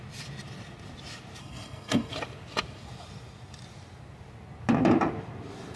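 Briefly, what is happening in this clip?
Plastic side mirror cover being pried off its clips with a flathead screwdriver.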